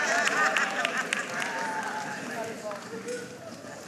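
Congregation getting to its feet: a faint murmur of many voices with scattered small knocks and shuffling, dying away over a few seconds.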